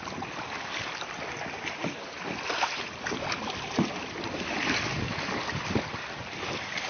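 Wind buffeting the microphone over choppy lake water, with irregular splashes and knocks of paddle strokes and water slapping an inflatable kayak.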